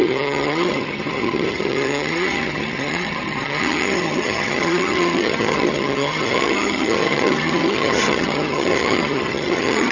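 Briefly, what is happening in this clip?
Jet ski's two-stroke engine running hard, its pitch rising and falling over and over with the throttle, over the hiss of spray and water.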